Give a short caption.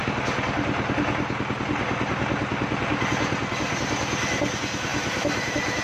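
Engine-driven circular saw of a mobile sawmill running steadily while boards are fed through the blade and ripped into battens. The engine's fast pulse runs underneath, and the saw's note shifts as each cut starts and finishes.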